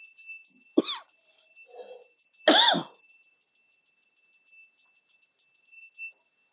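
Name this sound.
bell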